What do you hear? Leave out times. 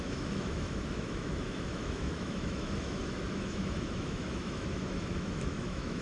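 Steady low rumble of water pouring through a dam's spillway gates into the river below.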